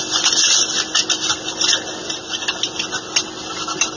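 Paper wrapping crinkling by hand, with scattered small clicks and ticks, as a ceramic pump seal ring is unwrapped. The rustle is briefly louder about half a second in.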